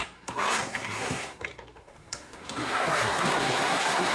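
Plastic toy vehicles handled and pushed across a play mat, with irregular clicks and scrapes, then a steady motor-like whir from about two seconds in.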